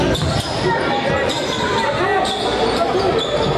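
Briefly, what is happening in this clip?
Basketball game sounds in a gym: a ball bouncing on the hardwood floor under indistinct shouting and chatter from players and spectators, echoing in the large hall.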